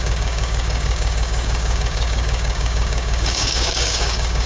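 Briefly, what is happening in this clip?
Heavy scrap metal pieces, brake drums and mower parts, knocked and shifted about on a van's wooden floor.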